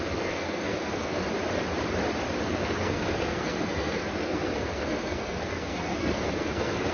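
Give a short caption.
Heavy rain pouring steadily onto a tiled courtyard and leafy plants, a dense even hiss.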